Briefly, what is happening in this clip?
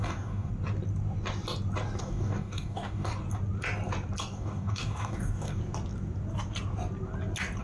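Close-miked chewing and crunching of spicy pounded long-bean salad with raw yardlong beans, full of sharp clicks and mouth smacks. A steady low hum sits underneath.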